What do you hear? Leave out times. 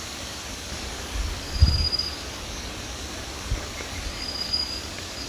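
Outdoor forest ambience: a steady hiss of wind in the trees, with low thumps of wind gusting on the microphone.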